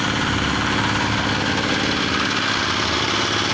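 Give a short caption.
Small stationary diesel engine running steadily, driving a paddle mixer through a gearbox while the blades churn soil in a stainless tub.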